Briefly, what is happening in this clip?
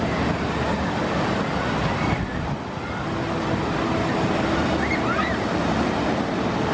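Steady rushing of water running down a water coaster slide.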